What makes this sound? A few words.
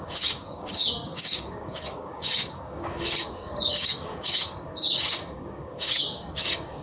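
sparrow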